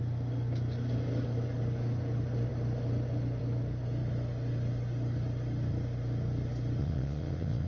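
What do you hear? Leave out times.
Electric horizontal slow (masticating) juicer running, its motor giving a steady low hum while produce is pressed down its feed chute.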